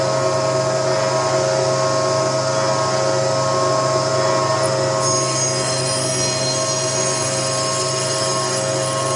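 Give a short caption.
Fine-toothed hand saw cutting a dovetail in hardwood, its blade rasping back and forth in the kerf while riding against a magnetic dovetail guide block, over a steady hum.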